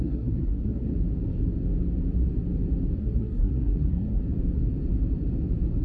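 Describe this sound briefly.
Steady low rumble of a jet airliner's engines and rushing air, heard inside the cabin from a window seat over the wing during the approach to land.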